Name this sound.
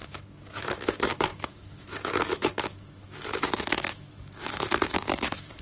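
sponge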